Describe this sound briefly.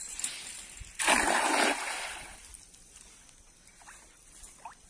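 A cast net thrown into a pond: a rising rush as it flies.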